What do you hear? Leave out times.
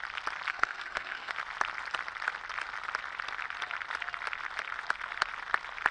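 A short whistle blast.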